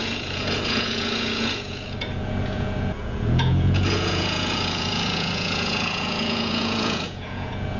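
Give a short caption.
A gouge cutting a spinning mahogany blank on a Delta 46-460 midi lathe: a continuous scraping, rasping cut over the steady hum of the lathe motor. The cut lets up briefly several times as the tool is eased off and moved along the rest.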